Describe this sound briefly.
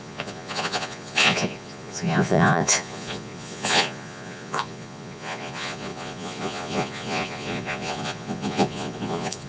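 Paper being rubbed, creased and pressed by hand as a glued cover is folded around a miniature book, with scattered soft clicks and a few louder scrapes.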